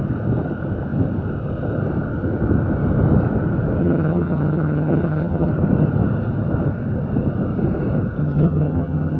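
Engine of a Honda CG 150 Fan motorcycle, an air-cooled single-cylinder four-stroke, running steadily while riding along a dirt road with gravel patches, with wind on the microphone.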